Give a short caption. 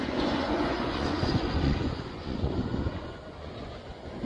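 Bombardier CRJ regional jet's two rear-mounted turbofans on landing approach, a loud, steady jet noise whose whine falls in pitch as the aircraft passes.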